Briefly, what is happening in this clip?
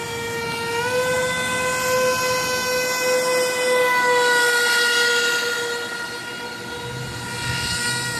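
Aquacraft Cajun Commander radio-controlled airboat's gas engine and air propeller running with a steady high whine whose pitch follows the throttle.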